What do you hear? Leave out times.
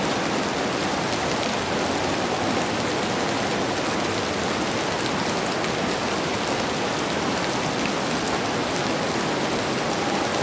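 Steady hiss of rain falling, with a few faint clicks.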